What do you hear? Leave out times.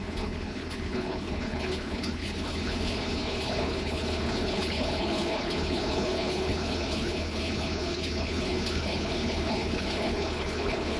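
Engine of a 5–6 ton tandem road roller running steadily as it compacts an aggregate base, a continuous drone with a strong low hum.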